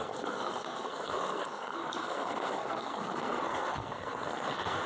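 Heavy rain falling steadily on a wet cobblestone street, an even hiss, with a few brief low thumps.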